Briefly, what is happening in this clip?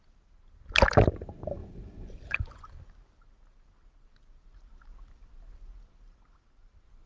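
Water splashing and sloshing around a freediver at the lake surface.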